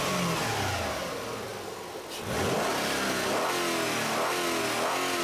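2004 Hyundai Sonata's 2.7-litre V6 being revved from idle in repeated blips, the engine speed climbing and falling back several times, with a short drop toward idle about two seconds in.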